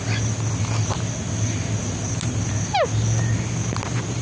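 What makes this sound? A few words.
parakeet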